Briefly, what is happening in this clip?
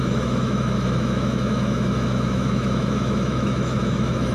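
Sany SY55C mini excavator's diesel engine running steadily while the machine digs.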